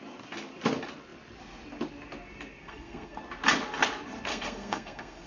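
Canon Pixma MG6120 inkjet printer printing a 4x6 photo: its paper-feed and print-head mechanism runs with a string of clicks and clunks, the loudest pair about three and a half seconds in.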